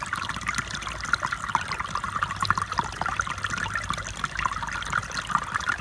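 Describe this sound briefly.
Shallow, rocky creek trickling steadily as its water runs over stones and a log.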